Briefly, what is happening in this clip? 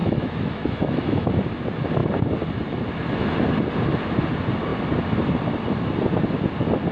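Steady rumble of a rail maintenance vehicle riding along the track, with wind buffeting the microphone.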